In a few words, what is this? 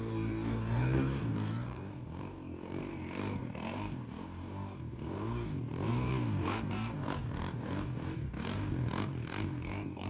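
ATV engine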